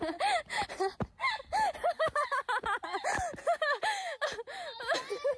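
Two women laughing hard and breathlessly: a run of short, high-pitched, rising-and-falling bursts of laughter, at times overlapping.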